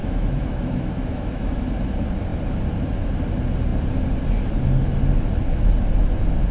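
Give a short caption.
Steady road noise of a car driving.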